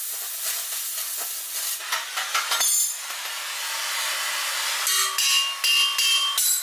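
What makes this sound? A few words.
welding arc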